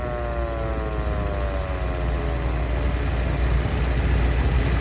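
6-volt Sterling 'Free Rolling' electric siren winding down, its pitch sliding steadily lower and fading out after about three seconds. Underneath, the Ford GPW jeep's four-cylinder engine idles with a low rumble that grows louder near the end.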